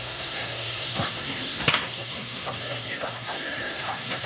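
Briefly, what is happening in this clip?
Meat and vegetables sizzling on a flat steel teppanyaki griddle, a steady frying hiss, with a few sharp metal clinks from the steel grill presses and utensils knocking on the griddle.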